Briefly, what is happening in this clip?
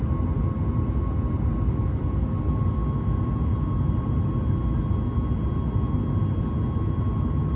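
Cabin noise beside the wing of a Boeing 737 MAX 8 in climb: the CFM LEAP-1B turbofan's steady deep rumble, with a constant hum on top.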